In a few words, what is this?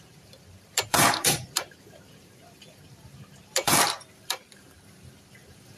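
BB gun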